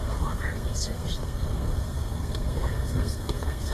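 A woman whispering softly in short hissy bursts, over a low steady background rumble.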